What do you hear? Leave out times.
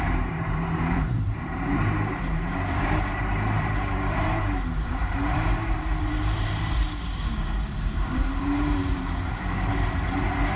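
Personal watercraft engine running at speed, its pitch rising and falling again and again with the throttle, over a steady rush of water and wind.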